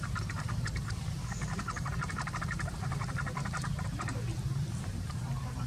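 An animal call: a rapid run of short clicking pulses lasting about four seconds, over a steady low rumble.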